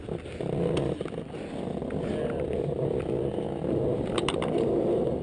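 Monoski sliding and scraping over packed snow as the sit-skier moves up to the start gate: a steady rushing noise, with a couple of sharp clicks about two-thirds of the way in.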